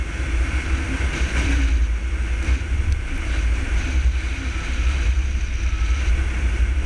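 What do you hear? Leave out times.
Car driving steadily at road speed: a constant low rumble of wind buffeting the microphone over engine and tyre noise.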